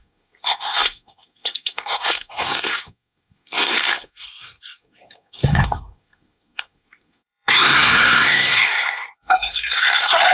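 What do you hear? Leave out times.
A series of kitchen handling sounds: short clicks and taps of steel ring moulds, a tray and a bowl being handled.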